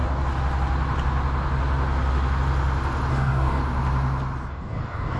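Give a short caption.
A GE 55-ton diesel switcher runs with a steady low drone as it moves through the yard with a caboose in tow.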